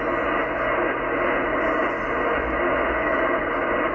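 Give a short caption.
Yaesu FTdx10 transceiver receiving in upper sideband just above 25 MHz: a steady rushing, hiss-like noise from a very wide signal that the operator takes for CODAR ocean radar, which sounds like fast sweeps.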